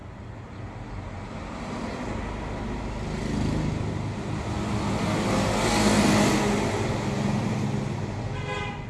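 Road traffic: a motor vehicle's engine rumble swells as it passes, loudest about five and a half seconds in, then fades. A short higher-pitched sound comes near the end.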